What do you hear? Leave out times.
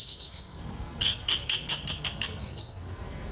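Budgerigar singing a long warble.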